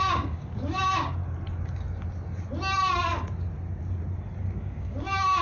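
Baby goat bleating four times: short, high cries that each rise and fall in pitch, spaced one to two seconds apart.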